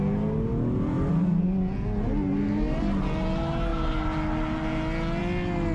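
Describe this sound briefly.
Drift car engine revving up and down hard through a drift, with tires squealing and skidding. The engine pitch rises and falls again and again.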